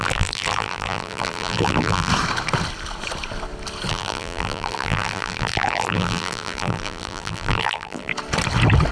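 An Australian shepherd paddling at the sea surface, its splashing and sea water sloshing over a camera held at the waterline, with about half a dozen loud splashes.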